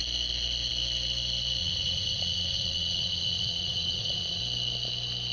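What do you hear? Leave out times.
Steady mechanical hum of a saltwater aquarium's pumps and powerheads: a low drone with a steady high whine over it.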